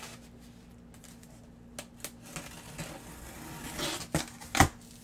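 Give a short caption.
A large cardboard shipping case being opened by hand and unpacked: cardboard scraping, rustling and tearing, with scattered knocks and a few heavier thumps as the boxes inside are shifted and pulled out, over a steady low hum.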